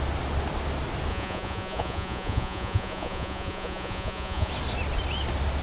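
Steady outdoor background noise with a low rumble on the microphone, and two or three short bird chirps about four and a half seconds in.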